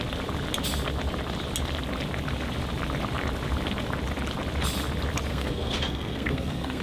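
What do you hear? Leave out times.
Food cooking on a hot kitchen stove.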